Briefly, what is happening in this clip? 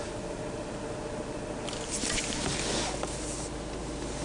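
Car cabin noise from a slow-moving car: a steady low engine and road hum, with a few sharp clicks and knocks scattered through it.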